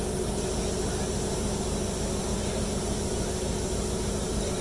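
Coal-fired steam locomotive standing in steam: a steady roar and hiss with a constant hum under it.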